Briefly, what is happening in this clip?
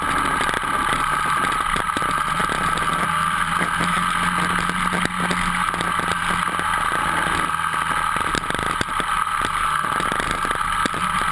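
Dirt bike engine running hard while riding, heard up close from a camera on the bike, its pitch rising and falling a little with the throttle.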